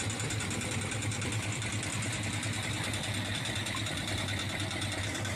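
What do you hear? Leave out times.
Groundnut thresher powered by a New Holland tractor's diesel engine, running steadily while peanut plants are fed into it: a continuous engine hum with the thresher's rattling drum.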